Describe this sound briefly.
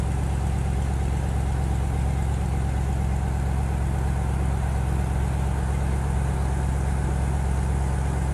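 Strizh-7 passenger motor boat's engine running steadily under way: a constant low-pitched drone.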